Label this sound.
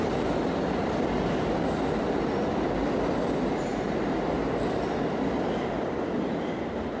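subway train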